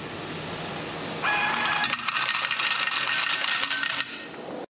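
American Changer coin machine paying out quarters: a rapid clatter of coins dropping into its coin cup begins about one and a half seconds in, runs for about three seconds, then stops suddenly.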